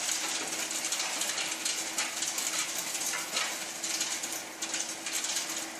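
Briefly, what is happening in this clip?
Heizohack 6-300 wood chipper running under load, crunching and splintering brushwood and branches as they are fed in. A steady machine hum runs under a constant stream of cracks and snaps.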